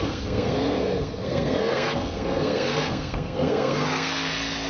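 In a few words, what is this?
buggy engine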